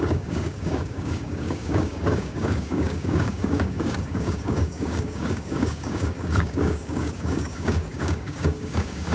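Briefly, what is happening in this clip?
Jaw crusher running and breaking rock.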